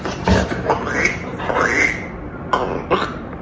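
A yellow Labrador sniffing and breathing in short bursts close to the microphone as it noses at a rubber treat toy, about half a dozen separate puffs.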